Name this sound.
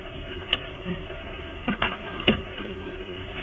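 object handling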